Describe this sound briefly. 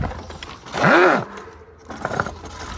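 Sur-Ron electric dirt bike riding over a rooty trail.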